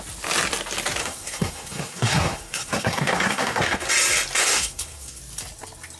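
Knocks and clatter of a clear plastic storage bin being shifted on a hard floor and a plastic water bottle being handled. Near the end, water is poured from the bottle into a steel dog bowl.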